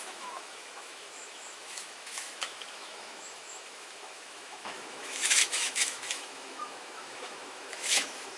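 A kitchen knife chopping green onions on a wooden chopping board: a quick run of chops about five and a half seconds in and one more a couple of seconds later, with a few lighter clicks earlier. Faint bird chirps in the background.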